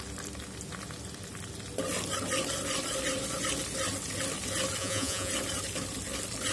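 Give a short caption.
Oil sizzling in an aluminium pot as a tempering with dried red chillies fries.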